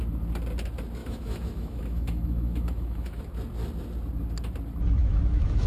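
Fishing boat's engine running steadily at trolling speed, a low hum under wind and water rumble. The sound steps up louder about five seconds in.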